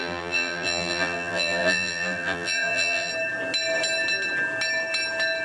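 Steam locomotive's bell rung steadily, about two strokes a second, each stroke ringing on into the next, as the train comes into the station.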